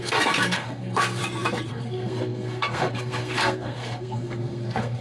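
Metal shovel blade scraping and clanking on a concrete floor while scooping soil and rubble: four or so separate sharp strokes at irregular intervals.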